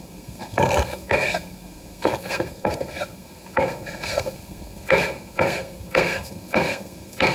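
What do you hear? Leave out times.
Small kitchen knife slicing and dicing boiled eggs on a cutting board.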